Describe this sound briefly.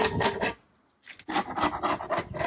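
Old veneer crackling and scraping as a knife blade prises it off the underside of a wooden rocking-chair seat.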